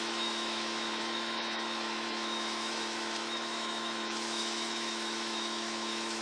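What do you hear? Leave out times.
Giraffe Tools 1600 PSI electric pressure washer running steadily, its motor and pump holding a constant hum under the hiss of the spray as it feeds an MJJC foam cannon.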